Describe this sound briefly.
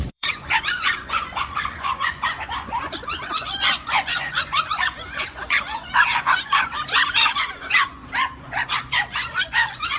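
A group of puppies yipping and barking excitedly, many short high-pitched yips overlapping almost without a break.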